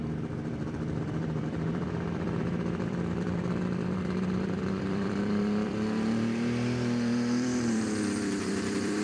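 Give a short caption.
Deutz-Fahr Limited Superstock pulling tractor running at full throttle while dragging the weight-transfer sled.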